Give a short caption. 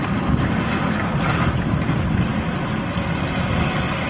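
Thunder rolling during a night thunderstorm.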